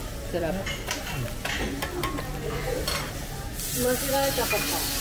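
Food sizzling on a tabletop teppan griddle, with light clicks of utensils; the sizzle turns suddenly louder about three and a half seconds in.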